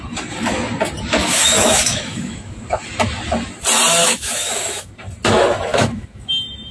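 Cordless drill-driver backing screws out of a flat-screen TV's plastic back cover: the motor whirs in about four short runs, roughly two seconds apart, the one about halfway being the loudest, with small clicks and knocks between them.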